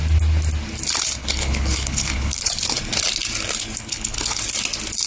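Cosmetic packaging for a highlighter being crinkled and torn open by hand, with short irregular crackles throughout.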